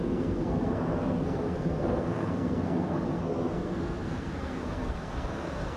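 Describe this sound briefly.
Jet noise from an F-16C Fighting Falcon flying high overhead.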